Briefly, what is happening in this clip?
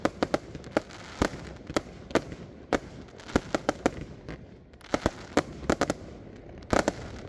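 Fireworks display: rapid volleys of sharp bangs and crackling from aerial shells bursting overhead, with a couple of short lulls.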